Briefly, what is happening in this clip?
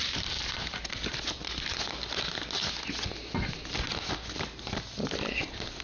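A padded envelope and its paper note being handled and opened close to the microphone.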